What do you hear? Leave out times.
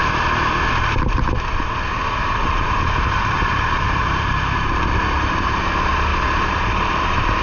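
Honda scooter running at riding speed through town, its engine hum mixed with steady wind rush on the microphone.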